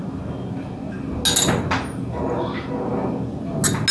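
A metal spoon clinking against glass and steel kitchenware: a few sharp clinks about one and a half seconds in, a quieter stretch, then the loudest clinks near the end.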